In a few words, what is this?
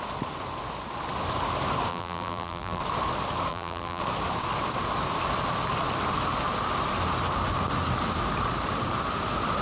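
rain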